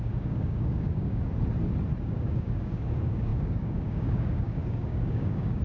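Wind buffeting the microphone over the steady rush of water along the hull of a motor ferry underway, with a constant low rumble beneath.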